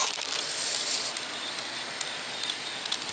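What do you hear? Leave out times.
H0-gauge model train running along its track: a steady hiss with frequent small clicks from the wheels over the rails.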